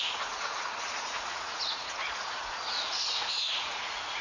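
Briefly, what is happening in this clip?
Small birds chirping and twittering, short high calls coming in quick runs one after another, over a steady background hiss.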